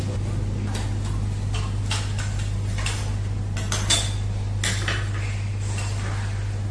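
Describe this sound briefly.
Clicks and light knocks of a plastic weather-station sensor housing being handled as its battery compartment is opened and the cover set down.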